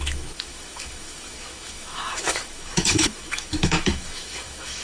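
Close-miked eating sounds: chewing a mouthful of braised chicken with wet mouth clicks. A few sharp clicks and knocks come about halfway through as a spoon is worked at the pan of chicken stew.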